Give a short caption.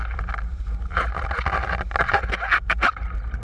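Heavy wind rumble on a boom-mounted camera's microphone as a windsurf board planes fast over choppy water, with the hiss of spray and short sharp knocks of the board striking the chop.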